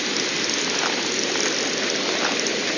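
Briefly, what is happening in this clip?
Ocean surf washing up a sandy beach: a steady rush of breaking waves and foam.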